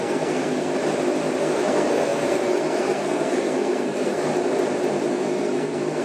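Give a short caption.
Dash 8-300's Pratt & Whitney PW123 turboprop engines and propellers running at low taxi power, heard inside the cabin: a steady drone with several held tones.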